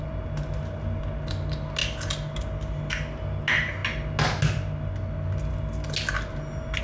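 Eggs cracked against a stainless steel bowl and broken open onto soft margarine: several short sharp cracks and taps with wet squishes, the loudest just after the middle.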